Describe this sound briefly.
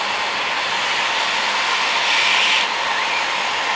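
Heat gun blowing hot air steadily onto an LED bulb's circuit board to soften the solder and free an LED. A few brief higher-pitched sounds rise over the steady noise.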